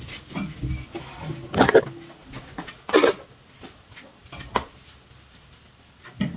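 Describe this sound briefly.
A few sharp knocks and clatters of kitchen items being handled by the sink.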